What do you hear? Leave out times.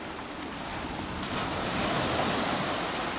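Storm surf.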